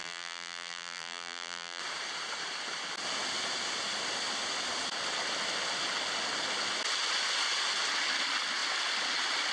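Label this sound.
waterfall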